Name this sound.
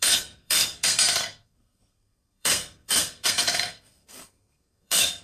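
hammer on anvil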